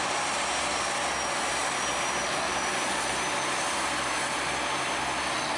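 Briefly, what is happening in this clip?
Heavy machinery running steadily: a continuous engine noise.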